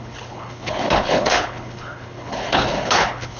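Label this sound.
push-up board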